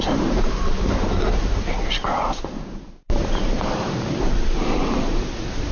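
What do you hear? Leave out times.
A person whispering in short, broken phrases.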